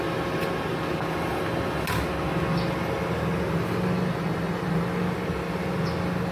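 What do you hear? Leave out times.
Multipro MIG-MMA/TIG 160 A-SC inverter welding machine switched on and idling, its cooling fan running with a steady hum.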